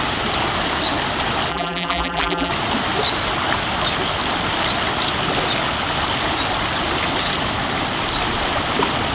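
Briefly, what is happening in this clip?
Stream water running steadily.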